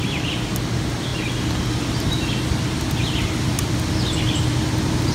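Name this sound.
bird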